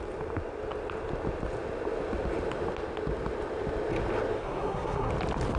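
A few faint clicks and knocks of handling as the build plate is detached from a resin 3D printer and lifted off, over a steady background hum.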